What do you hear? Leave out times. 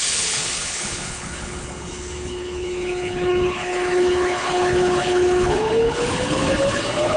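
Hankyu 8300-series train's Toyo Denki GTO-VVVF inverter as the train accelerates away.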